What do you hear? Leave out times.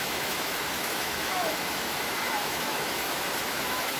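Steady rain falling on wet paving and foliage, a constant even hiss.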